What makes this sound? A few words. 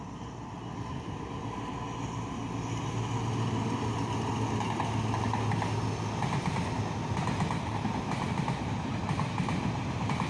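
freight train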